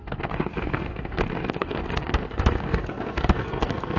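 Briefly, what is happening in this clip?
Fireworks display.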